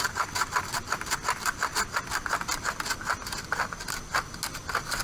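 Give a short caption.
Hand-held cone tube reamer twisted on the cut end of a copper tube.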